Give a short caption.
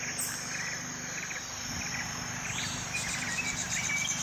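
Shallow stream of water running and splashing over rounded stones.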